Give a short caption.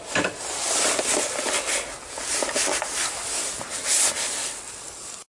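Workbench handling noises.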